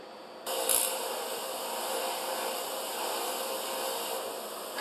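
Wire wheel on a Delta bench grinder brushing caked concrete off a concrete-pump piston: a loud, harsh, steady scratching over the grinder's running hum. It starts suddenly about half a second in, with a sharp click just after, and cuts off suddenly near the end.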